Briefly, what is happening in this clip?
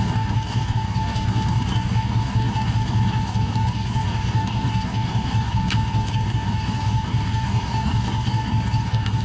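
Shacklock (Fisher & Paykel) Gentle Annie top-loading washing machine running steadily, heard from inside its tub while it spins: a loud, constant low motor hum with a steady whine above it. A few faint ticks come through now and then.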